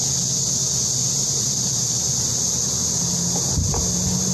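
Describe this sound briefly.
Steady high-pitched background hiss.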